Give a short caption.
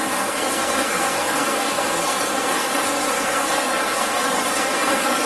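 Steady rush of artificially made rain falling through an art installation, water pouring and splashing without a break, with a faint even ringing hum running under it.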